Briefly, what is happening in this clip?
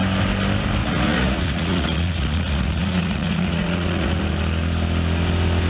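Stock race car's engine running hard at racing speed.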